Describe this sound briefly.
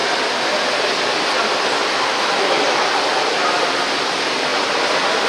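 Steady wash of splashing water from water polo players swimming and fighting for the ball, with indistinct voices mixed in.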